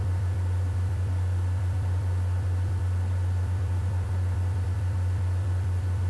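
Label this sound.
hum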